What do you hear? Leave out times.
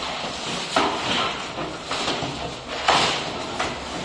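Brown cardboard and paper packaging being torn and pulled off a new wooden door, in irregular bursts of ripping and rustling with a few sharp knocks.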